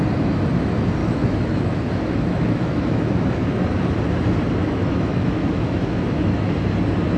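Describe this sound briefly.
Steady low hum and rumble inside a large railway station train shed, with electric regional trains standing at the platforms; no single event stands out.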